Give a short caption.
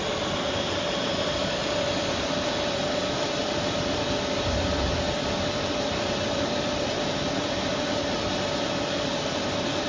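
Steady whirring of a moving-head beam light's cooling fans, a constant hum tone running through the rushing noise.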